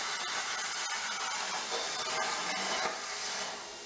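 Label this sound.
plasma cutter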